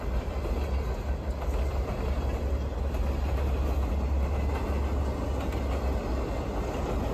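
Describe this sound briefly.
Freight train cars (boxcars, a refrigerator car and a tank car) rolling past at speed.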